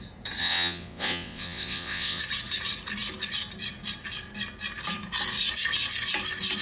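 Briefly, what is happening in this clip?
Wooden spoon stirring and scraping a thick mixture in a stainless steel saucepan, in spells of quick strokes with pauses between them, and a few sharp clinks of a metal spoon against the pan.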